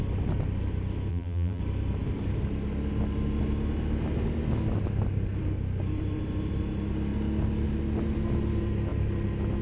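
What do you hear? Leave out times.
Off-road vehicle's engine running steadily while driving along a rough dirt track.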